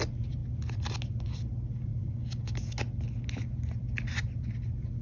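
Scattered light clicks and ticks of clear plastic coin holders being handled and turned over in the hand, over a steady low hum.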